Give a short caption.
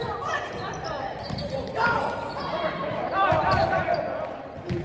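Indoor volleyball play on a gym court: sharp smacks of the ball being hit and striking the floor.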